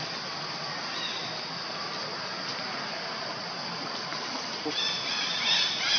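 A baby macaque screaming in short high-pitched cries from about four and a half seconds in, over a steady high hiss.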